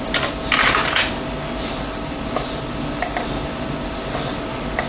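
Computer keyboard keystrokes: a quick run of key clicks about a second in while a search term is typed, then a few scattered single clicks, over a faint steady hum.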